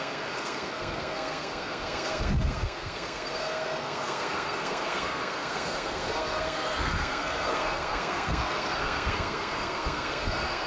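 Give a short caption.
Jet airliner engines running at an airport apron.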